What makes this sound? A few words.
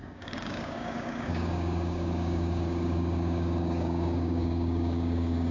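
engine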